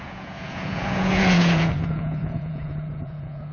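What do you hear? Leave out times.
Mitsubishi Lancer Evo IX rally car passing at speed on gravel.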